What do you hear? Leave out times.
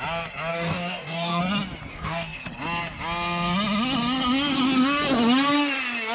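Gas two-stroke engine of a Losi MTXL 1/5-scale RC monster truck revving up and down again and again as the truck is driven hard over rough ground.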